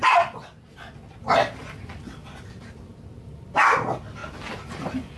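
A Boston terrier barking at a remote-control toy car: four sharp single barks, spaced about one to two seconds apart.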